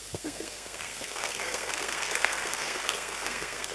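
Audience applauding in a hall. The applause builds over about a second, holds, then thins out near the end.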